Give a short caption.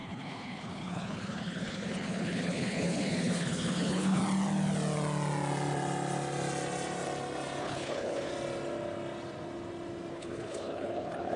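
Quarter-scale F4U Corsair model's MOKI 250cc five-cylinder radial petrol engine and propeller running in flight.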